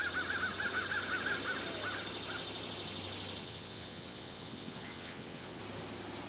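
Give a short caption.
Summer field ambience: a steady high-pitched insect drone.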